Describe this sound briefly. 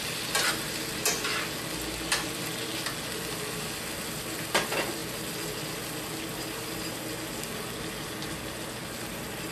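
Sausage, apple and bread-cube stuffing sizzling steadily as the last of its broth cooks off in a cast iron skillet.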